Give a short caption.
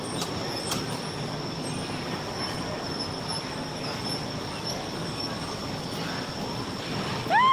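Electric bumper cars running on the ride floor: a steady whine over rolling noise.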